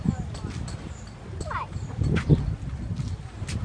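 Footsteps on stone steps and paving, a series of sharp clicks and slaps, with a brief snatch of voice near the middle.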